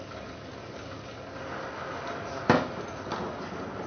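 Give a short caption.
Bicycle drivetrain turned by hand: chain running over the chainring and rear sprockets as the cranks spin on a newly fitted sealed cartridge bottom bracket, a steady whirring that grows louder.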